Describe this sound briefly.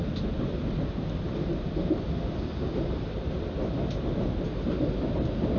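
Steady low rumble of an E4 series double-deck Shinkansen running, heard inside the passenger cabin, with a few faint clicks.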